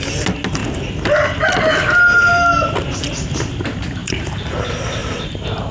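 Rooster crowing once, a long held call about a second in. A few sharp clicks of a metal fork against a metal tray come before and after it.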